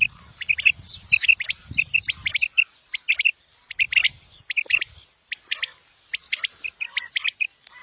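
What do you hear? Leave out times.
Common quail calling: short, high, clipped notes in quick groups, repeated over and over, with fainter lower notes between some groups.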